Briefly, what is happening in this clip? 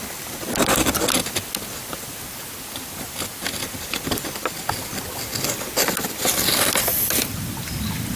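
Intermittent crinkling rustles and sharp clicks from a plastic bag being handled, in short clusters with quiet gaps between.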